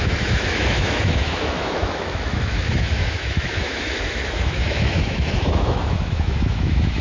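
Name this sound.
ocean waves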